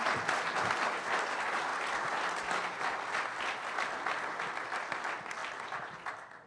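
Audience applause in a conference hall at the end of a talk, a steady wash of clapping that thins and fades away near the end.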